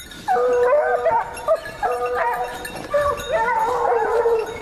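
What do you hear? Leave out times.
Pack of hounds giving tongue together, many baying voices overlapping almost without a break. This is the cry of scent hounds working a line during a rapproché, tracking toward the game.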